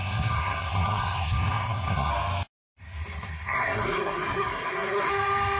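An HO-scale Broadway Limited Paragon3 N&W class A model's onboard sound: a low rumbling running sound, a brief cut-out about two and a half seconds in, then a long steam whistle blast from about three and a half seconds in, its pitch dipping briefly near the end.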